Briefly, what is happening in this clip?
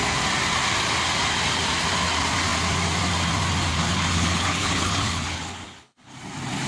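GreenStar rice combine harvester running at work in the field: a steady engine and machinery drone with a low hum, cut into three stretches by two brief fade-outs.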